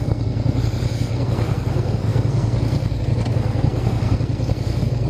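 Motorcycle engine idling steadily with a low, even pulse.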